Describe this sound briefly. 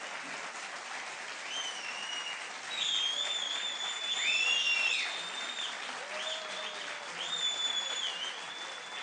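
A studio audience applauding steadily.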